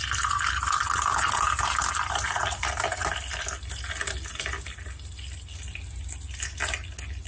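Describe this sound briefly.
Rosemary tea poured in a thin stream into a ceramic cup.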